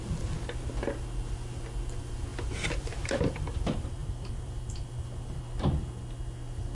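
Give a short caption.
Small knocks and clicks of a cream rotary desk telephone being handled and lifted.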